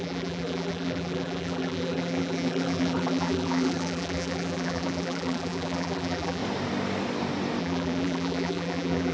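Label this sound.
engine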